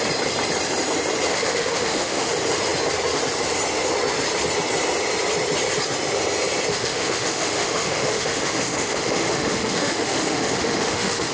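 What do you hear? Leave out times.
A JR Freight container train hauled by an EF210 electric locomotive comes closer, growing louder.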